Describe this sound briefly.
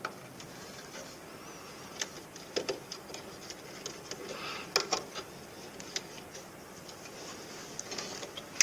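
Irregular small clicks and taps of hands working wire connectors, wiring and sheet-metal parts during the replacement of an inverter circuit board.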